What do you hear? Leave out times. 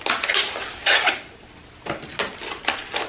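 Cardboard packaging being handled and opened: an irregular run of scrapes, rustles and taps as a small shipping box is opened and a white product box is taken out.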